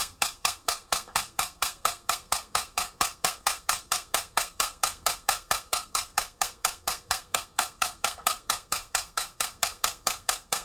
Sound effects > Objects / House appliances
OBJMisc-Blue Snowball Microphone, CU Clapperboard, Applause Nicholas Judy TDC
foley, Blue-Snowball, Blue-brand